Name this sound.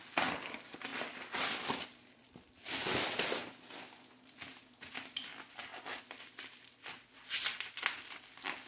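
packaging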